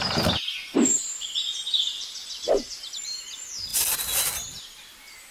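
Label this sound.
tractor engine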